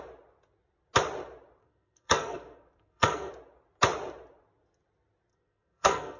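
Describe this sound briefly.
Semi-automatic pistol fired in an indoor range.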